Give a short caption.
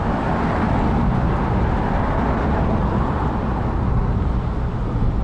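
Street traffic noise heard from a moving bicycle, with wind rumbling on the microphone.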